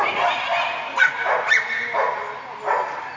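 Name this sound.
dog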